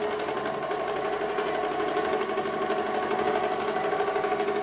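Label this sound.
sewing machine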